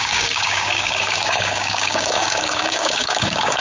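Cloudy rinse water poured off washed rice from a metal bowl in a steady stream, splashing into a metal basin below.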